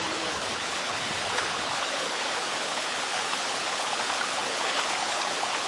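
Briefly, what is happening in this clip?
Steady rush of running water: an even, constant hiss with no separate splashes or drips standing out.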